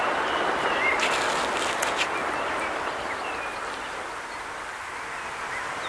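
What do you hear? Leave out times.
Woodland outdoor ambience.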